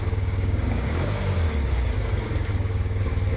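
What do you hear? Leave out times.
BMW R90S's 898cc air-cooled flat-twin engine idling with an even low beat.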